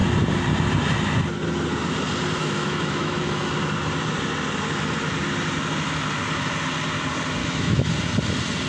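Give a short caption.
Maxxi Bimo Xtreme combine harvester running under load while harvesting rice: a steady drone of its engine and threshing machinery.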